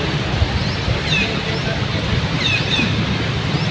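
Short, high chirping calls, repeated every second or so, over a steady low rumble.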